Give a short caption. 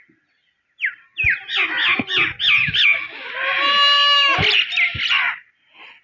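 Goat kid bleating.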